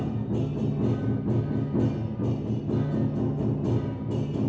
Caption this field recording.
Gongs and drums, Firecrackers, Zoom H2n MS+XY